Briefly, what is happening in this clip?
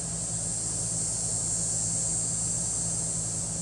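Steady low mechanical hum, like a running air-conditioner unit or motor, with a steady high hiss above it; neither changes.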